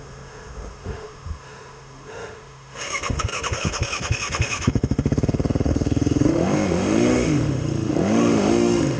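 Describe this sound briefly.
Dirt bike engine at a quiet idle.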